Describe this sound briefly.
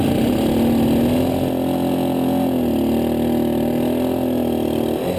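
Jaguar ATV's engine running under way in sand, its revs rising and falling with the throttle.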